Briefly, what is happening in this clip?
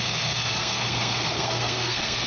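Bathroom sink tap running in a steady stream, with a few light splashes from hands working in the water.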